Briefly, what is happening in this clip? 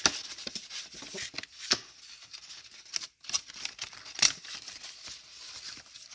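Paper instruction booklets and a cardboard phone box being handled as the papers are slid back in.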